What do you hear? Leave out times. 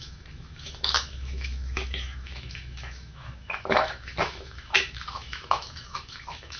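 Young puppy chewing a crushed raw bone-in chicken wing: irregular wet crunches and clicks of teeth on meat and bone, coming in quick runs of bites with short pauses between them.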